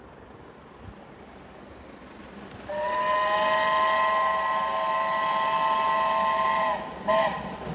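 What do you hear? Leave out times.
A diesel locomotive passes at speed.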